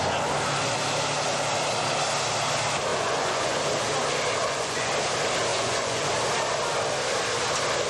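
Fire apparatus engines droning steadily under a loud, even rushing hiss of water streams.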